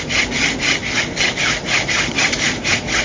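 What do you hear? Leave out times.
Wooden hand-drill spindle spun back and forth between the palms in the notch of a wooden hearth board: a rasping, rhythmic wood-on-wood friction at a fast, even pace, grinding out the dust that builds an ember.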